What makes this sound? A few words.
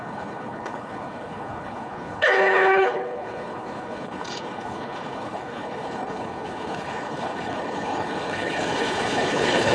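passenger train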